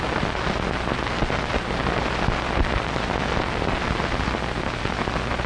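Surface noise of an old optical film soundtrack with no programme sound: a steady hiss and low hum, broken by scattered crackles and pops.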